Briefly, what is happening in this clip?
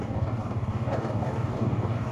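Small motorcycle engine running steadily at low speed, with road and wind noise.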